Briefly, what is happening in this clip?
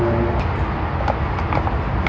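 A steady low background rumble with scattered light clicks and taps of small parts being handled.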